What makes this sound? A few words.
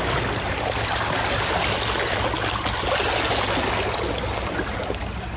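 wind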